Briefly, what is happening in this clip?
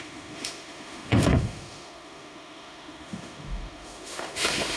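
Toy figures on plastic display bases being handled and set down on a table.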